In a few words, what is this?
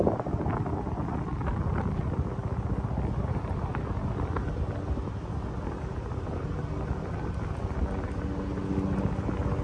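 engine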